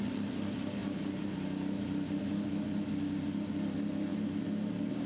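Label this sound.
aircraft engine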